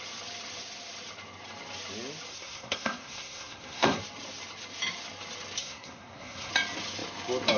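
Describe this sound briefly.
Metal ladle clinking and scraping against steel pots and bowls, over a steady high kitchen hiss.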